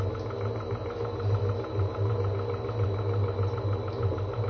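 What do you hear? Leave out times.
Holbrook C8 metal lathe running with a steady low hum and machine clatter, with a thin, steady high-pitched squeal from the high-speed steel tool cutting thin-walled steel.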